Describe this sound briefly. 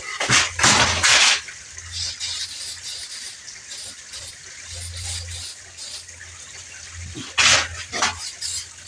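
Aerosol can of orange spray paint sprayed in several short hissing bursts with pauses between.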